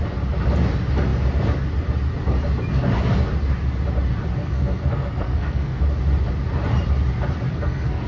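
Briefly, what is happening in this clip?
Inside an NJ Transit Multilevel commuter coach running at speed: a steady low rumble of wheels on rail.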